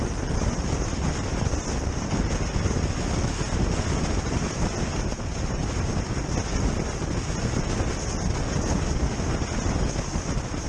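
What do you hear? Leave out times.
Steady wind noise rushing over the microphone of a GoPro Hero Session mounted on the outside of a car driving at road speed, mixed with the rumble of tyres on the road.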